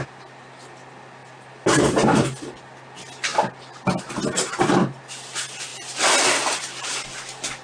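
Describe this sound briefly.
Knocks and rustling of things being handled.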